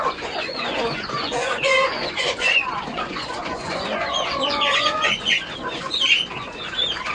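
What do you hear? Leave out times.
A flock of chickens clucking and calling over one another, many short overlapping calls with no pause.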